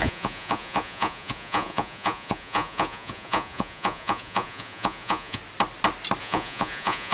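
Two knives mincing garlic and red chillies on a thick round wooden chopping block: quick, even knocks, about four a second.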